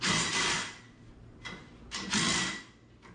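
Cordless drill with a socket run in short bursts of about half a second on a UTV's wheel hub, two strong runs about two seconds apart with a couple of brief blips between, each with a steady motor whine.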